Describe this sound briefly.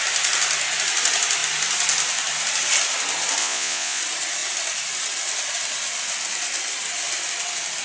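N-gauge model train (KATO DF200 locomotive with Nanatsuboshi coaches) running along its track.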